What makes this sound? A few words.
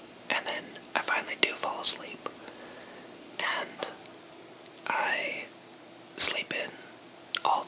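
whispering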